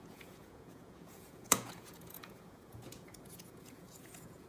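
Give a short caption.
Olympus Mju Zoom Wide 80 compact 35mm film camera being handled.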